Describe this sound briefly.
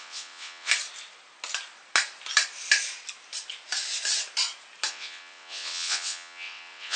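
Dishes and cutlery clinking and scraping in quick, irregular taps, as people eat a meal of rice and curry.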